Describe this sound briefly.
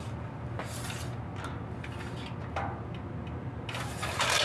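Scraping and clattering of hands and tools on a sheet-steel lathe stand.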